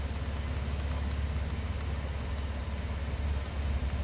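A car engine idling, a steady low hum with a fast even pulse.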